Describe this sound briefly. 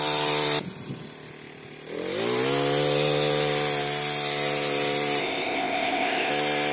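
Brush cutter fitted with a tiller attachment, its small petrol engine running steadily at high revs as the tines churn the soil.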